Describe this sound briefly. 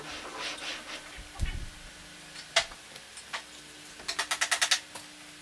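Wooden jig and tool parts being handled and set down on a workbench.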